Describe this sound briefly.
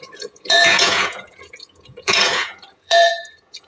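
A steel ladle knocking and scraping against a large steel cooking pot as a curry is stirred: a dozen or so scattered sharp clinks with quiet gaps between them.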